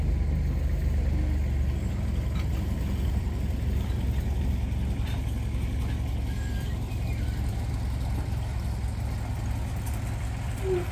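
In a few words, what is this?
diesel locomotive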